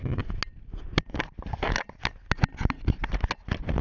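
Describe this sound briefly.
Hand handling the action camera right at its microphone.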